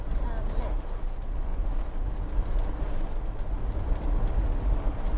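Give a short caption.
Bailey motorhome driving at road speed, heard from inside the cab: steady engine and tyre noise with a heavy low rumble.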